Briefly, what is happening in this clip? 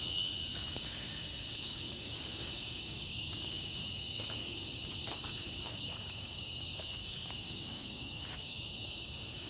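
Evening chorus of crickets and other insects: a steady high-pitched trill throughout.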